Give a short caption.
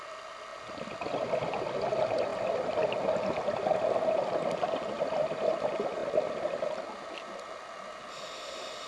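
Scuba diver's regulator breathing underwater: two long bursts of exhaled bubbles gurgling past the camera.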